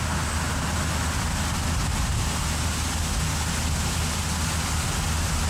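Steady outdoor background noise with a low rumble and a faint thin high tone above it, unchanging throughout.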